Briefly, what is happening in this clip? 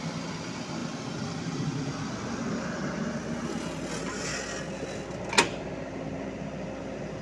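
Sany mini excavator's diesel engine running steadily as the machine digs and moves soil.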